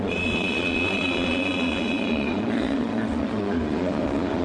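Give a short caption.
Race car engines droning steadily.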